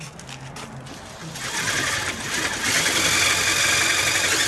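Cordless drill driving a sharp-point screw through a door trim into an 18-gauge steel frame. The motor runs steadily under load with a constant whine, starting about one and a half seconds in.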